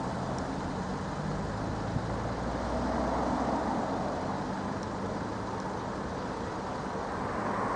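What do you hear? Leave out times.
Road traffic noise with vehicle engines running, swelling and fading a little as vehicles come and go.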